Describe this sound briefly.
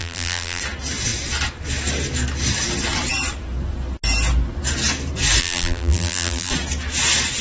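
Small hobby servo motors and an electric linear actuator in a wooden model excavator whirring and buzzing faintly as the arm and bucket move.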